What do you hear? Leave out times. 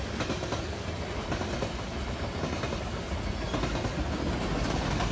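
Freight train cars (tank cars and covered hoppers) rolling past close by, with a steady sound of wheels running on the rails.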